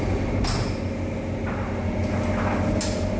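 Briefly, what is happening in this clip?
White uPVC sliding window sashes and casement doors being slid and swung open and shut, with a sharp clunk each time a sash or door meets its frame or latches, about six in all.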